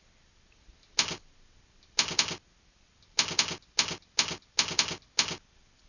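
Typing: about ten sharp key clacks in an uneven rhythm as a name is entered.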